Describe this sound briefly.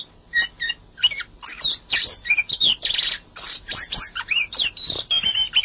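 Many small birds chirping and twittering in quick, overlapping calls, over a steady low hum.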